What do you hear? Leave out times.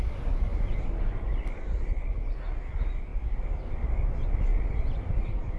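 Loud, steady rumbling noise with a constant thin high tone running through it.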